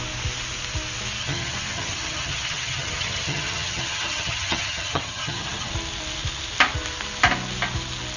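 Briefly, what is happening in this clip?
Steady sizzle of short ribs and buttered rice frying on a flat-top griddle.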